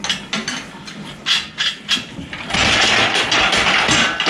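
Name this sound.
engine hoist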